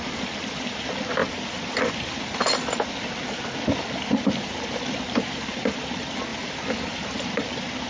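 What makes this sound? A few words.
hand tools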